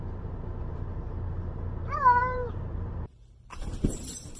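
A cat meows once, a rising-then-falling call, over the steady hum of a car's cabin, about one and a half seconds in. After a sudden cut, a second or so of scratchy, rustling noise follows near the end.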